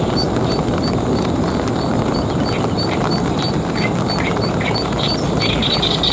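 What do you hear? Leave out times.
Open-air ambience of a steady background hiss, with small birds chirping in short high bursts now and then.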